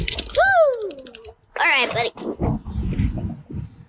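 A child's wordless vocal exclamations: a drawn-out sound gliding down in pitch in the first second and a short upward-sweeping 'woo'-like cry about two seconds in, with a quick rattle of clicks at the very start and low rustling handling noise between them.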